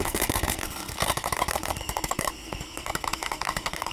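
Knockoff LEGO-style plastic building bricks handled close to a microphone: quick runs of small plastic clicks and clatter, in three bursts with short pauses between.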